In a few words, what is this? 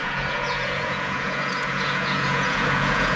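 vehicle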